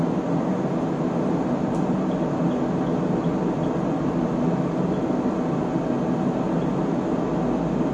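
Cooling fans of an Elgar SW3500A SmartWave AC power source running with a steady, even rush of air noise, with one faint click about one and a half seconds in.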